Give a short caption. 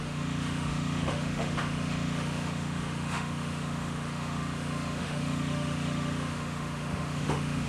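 An engine runs steadily in the background.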